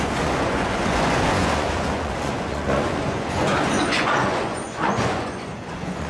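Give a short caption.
Auto rack freight train rolling past, a steady rumble of wheels on the rails with clatter from the cars, and a few brief louder bangs.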